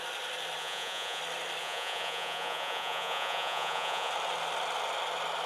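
N scale model trains rolling past on sectional track: a steady mechanical rattle and whir of small metal wheels and locomotive motors. It grows louder toward the middle as the cars pass closest, then eases slightly.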